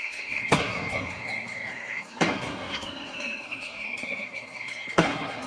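Skyrockets fired during the festivities: thin whistles sliding slowly down in pitch, each lasting about two seconds, and three sharp bangs as rockets burst, one about a second in, one a little later and one near the end.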